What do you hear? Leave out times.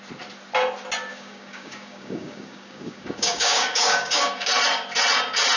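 Irregular short scraping and clattering noises from hand work on a metal frame, some single and some in quick runs, over a low steady hum.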